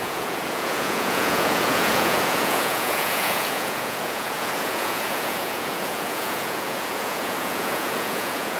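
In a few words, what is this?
ocean waves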